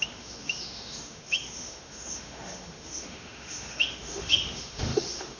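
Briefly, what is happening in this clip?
Sparrows chirping: a steady run of short, high chirps, interrupted by several sudden knocks that are louder than the birds.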